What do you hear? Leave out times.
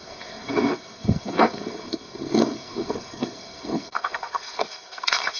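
Metal clinks and knocks as the cast housing of a GAZ-66 power steering pump is handled and bolted together.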